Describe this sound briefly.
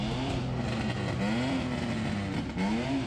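A car engine revving up and falling back in about four swells as the car drifts, over the hiss of tyres sliding on asphalt.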